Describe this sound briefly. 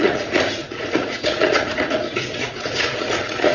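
Metal spoon stirring a yogurt and spice marinade in a plastic bowl, scraping and clicking against the bowl in quick, repeated strokes.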